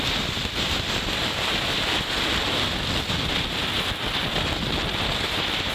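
Steady wind rush buffeting the microphone of a Honda CG 160 Fan motorcycle cruising at about 85 km/h, with the bike's engine and road noise underneath.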